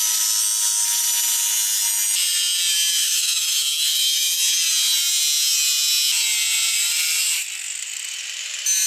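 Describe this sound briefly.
Electric angle grinder with a thin abrasive cut-off disc cutting through rusty plow steel: a loud, steady high whine with a rasping edge, its pitch sagging and recovering as the disc bites into the metal.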